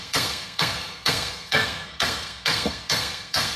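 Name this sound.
hammer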